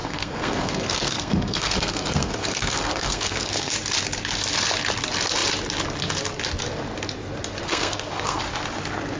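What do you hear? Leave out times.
Newspaper rustling and crinkling as it is handled.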